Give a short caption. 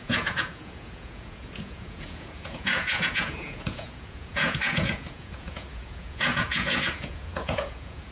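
A coin scratching the coating off a lottery scratch-off ticket.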